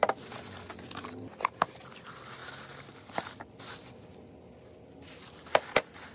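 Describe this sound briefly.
Ceramic mugs being handled and set down on a wooden table, giving a string of sharp knocks and clinks, with cardboard box flaps and plastic wrapping rustling in between.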